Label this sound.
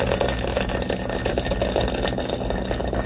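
pouring water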